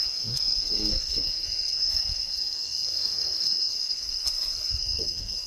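A singing insect, cricket-type, keeping up one steady, unbroken high-pitched trill.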